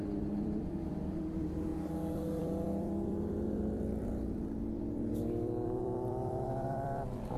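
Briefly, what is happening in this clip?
Kawasaki Z900's inline-four engine pulling under acceleration, its pitch climbing slowly.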